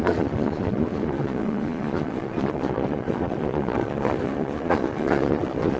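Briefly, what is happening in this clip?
A steam-hauled passenger train rolling along the track, heard from an open coach window: irregular clicks of the wheels over the rails over a steady rush of running noise and wind on the microphone.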